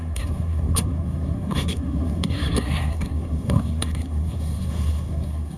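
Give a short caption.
Spoons clinking and scraping on a metal tray of rice during a meal, with a few sharp clinks standing out, over a low steady rumble.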